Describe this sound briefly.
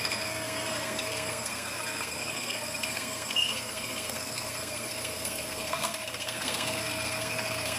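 Automatic honeycomb uncapping machine running with a steady hum and whine as frames pass through it.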